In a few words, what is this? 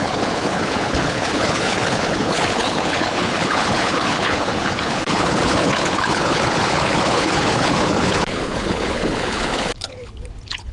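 water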